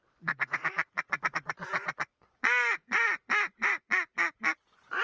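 Mallard-style duck call blown to draw ducks in: a fast run of short clucking notes, then one long loud quack followed by about six shorter, evenly spaced quacks, and another quack near the end.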